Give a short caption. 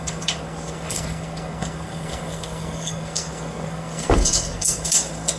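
Oil lantern being handled on a metal bunk bed.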